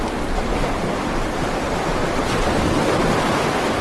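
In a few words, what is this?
ocean waves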